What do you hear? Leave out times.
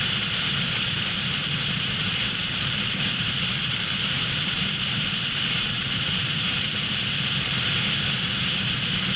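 Steady wind rush and tyre noise of a car cruising at highway speed, an even rushing noise that doesn't change.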